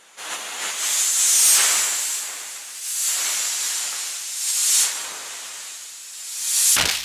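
Small rocket's motor hissing loudly, swelling and easing off several times as it flies. It ends in a sharp bang near the end as the rocket blows up.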